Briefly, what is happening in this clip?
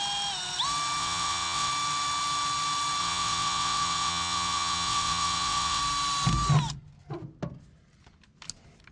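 DeWalt 20V XR cordless drill running in two long, steady spells, boring into the truck bed's sheet metal through the outlet's mounting holes.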